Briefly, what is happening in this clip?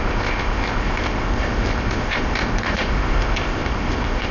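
Small, sharp clicks and ticks of a screwdriver working screws out of a laptop's plastic bottom case.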